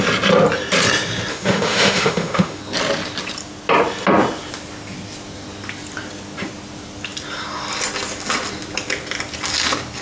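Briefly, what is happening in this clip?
Metal knife and fork clicking and scraping on a wooden cutting board, with chewing of crisp waffle in between.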